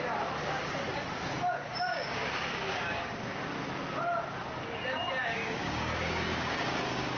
Sanzhong District, New Taipei City, Taiwan - Walking through the traditional market
Walking through the traditional market
Sony Hi-MD MZ-RH1 +Sony ECM-MS907